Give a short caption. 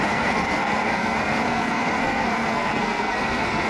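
Heavy tractor engines running steadily under load as a crawler tractor and a large wheeled tractor tow a stuck semi-truck through snow, with a steady high whine over the engine noise and a couple of brief knocks.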